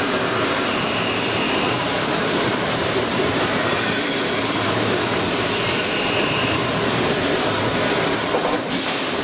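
Automatic saw blade welding machine running: a steady mechanical noise, with a faint high tone that comes and goes twice about five seconds apart.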